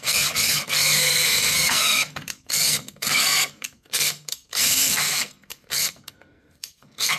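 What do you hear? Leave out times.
Makita cordless drill boring through a sheet-metal panel with a larger bit, widening a pilot hole.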